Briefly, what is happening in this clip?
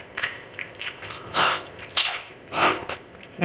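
A person slurping ramen noodles.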